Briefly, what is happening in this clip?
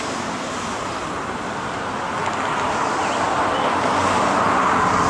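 Road traffic noise: a steady hum of passing vehicles.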